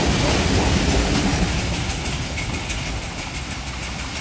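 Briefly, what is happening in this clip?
Long rake of bogie box wagons on a freight train rolling past.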